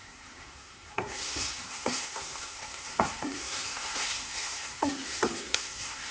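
Wooden spatula stirring chopped onions and green chillies in a non-stick kadhai, knocking and scraping against the pan about eight times from about a second in, each knock with a short ring from the pan. A faint sizzle of the onions frying in oil runs underneath.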